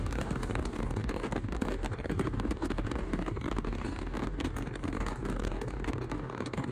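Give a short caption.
Aerial fireworks shells bursting and crackling in a dense, continuous barrage of overlapping bangs and crackles.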